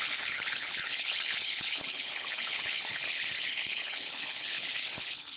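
Hot oil sizzling steadily in a wok as a slice of tempeh deep-fries, with an occasional faint pop.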